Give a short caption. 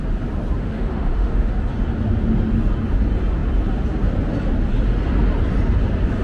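Subway station ambience.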